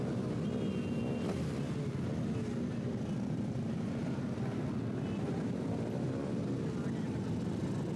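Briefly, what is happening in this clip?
Many motorcycle and scooter engines running and revving together as a big pack of bikes moves off slowly, their pitches rising and falling over one another.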